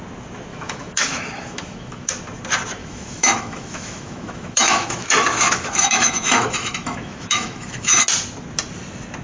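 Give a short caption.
Irregular metallic clinks, taps and knocks from hand work on metal parts, as tools and steel lines are handled.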